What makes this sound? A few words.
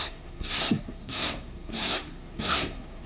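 plastic wrap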